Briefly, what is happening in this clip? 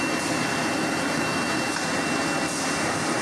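Automatic 5-ply board pasting machine running: a steady whooshing whir from its suction-feed blower and belts, with a thin high whine held throughout.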